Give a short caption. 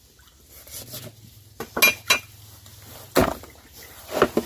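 Cleaver chopping fatty pork on a thick wooden chopping block.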